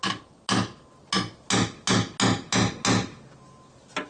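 Hammer striking a center punch on the pickup's hood to mark drilling spots: about eight sharp metallic hits in three seconds, coming quicker toward the end, then one light tap near the end.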